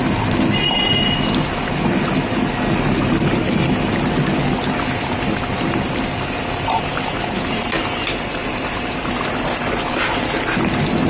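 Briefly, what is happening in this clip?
Thick chicken curry gravy bubbling as it simmers in a pan.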